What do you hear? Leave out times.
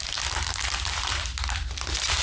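Clear plastic bags of diamond-painting drills crinkling and rustling as they are handled, with many small crackles.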